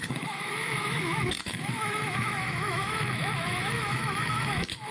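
Muffled underwater rumble with a wavering whine, picked up by a GoPro in its waterproof housing. A few short clicks break in, the clearest about one and a half seconds in and near the end.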